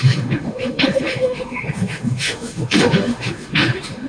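Chalk writing on a blackboard: a few sharp chalk taps spaced out over the few seconds, with faint scratching between them.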